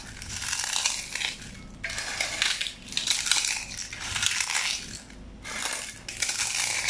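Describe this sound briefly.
Crisp fried rice chips crackling and crunching as a hand crushes them into small pieces in a glass bowl, in a run of short crunchy bursts with brief pauses between them.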